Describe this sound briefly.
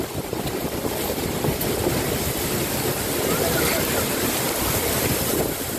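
Heavy storm rain and wind pouring down steadily.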